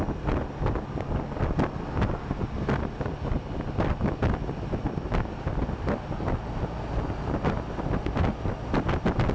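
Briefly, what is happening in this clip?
Suzuki Burgman 650 scooter riding at about 50 to 60 mph: wind buffeting the microphone over the low drone of its parallel-twin engine.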